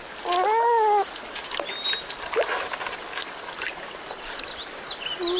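North American porcupine giving one whining cry about half a second in, rising then falling in pitch. Short high chirps, a few clicks and the steady rush of a stream run underneath.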